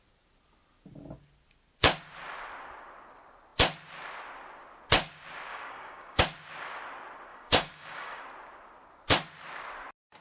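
An RG 23 .22 LR revolver fired six times, each sharp shot followed by a long echo, the shots spaced about a second and a half apart.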